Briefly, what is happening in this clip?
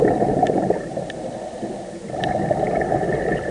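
Scuba diver breathing through a regulator underwater.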